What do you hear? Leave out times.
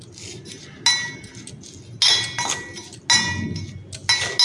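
Metal spoon clinking and scraping against a stainless steel bowl while stirring buttered corn kernels.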